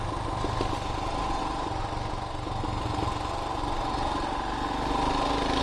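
Motorcycle engines running steadily while the bikes cruise at low speed, with wind and road noise on the microphone.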